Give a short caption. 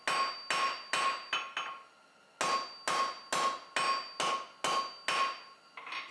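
Hand hammer striking hot 3/8-inch square mild steel on an anvil, drawing out a leaf's stem.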